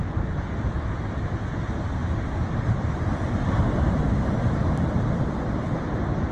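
Ocean surf breaking and washing up the beach, with wind rumbling on the microphone. The wash swells a little around the middle.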